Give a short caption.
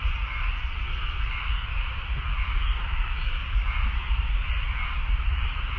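A steady, dense chorus of calling animals: a continuous high buzzing that holds unchanged throughout, with a low rumble underneath.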